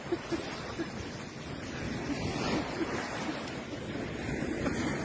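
Sea waves breaking and surf washing up a beach, with wind rumbling on the microphone.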